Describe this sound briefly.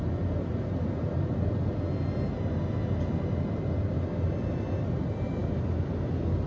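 A steady low rumble, unbroken, with a faint even hum above it.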